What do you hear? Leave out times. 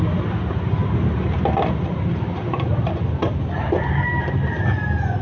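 A plastic wheel cover being fitted onto a car wheel by hand: a few sharp clicks and knocks over a steady low hum.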